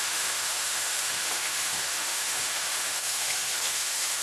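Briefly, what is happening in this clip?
Chicken livers sizzling steadily in very hot oil in a frying pan over high heat, with faint crackles of spitting fat.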